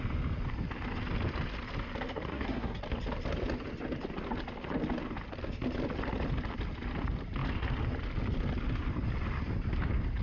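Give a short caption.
Santa Cruz Megatower enduro mountain bike descending a rough, rocky trail at speed: tyres rumbling over stones, with constant knocks and rattles from the bike and wind rushing over the microphone.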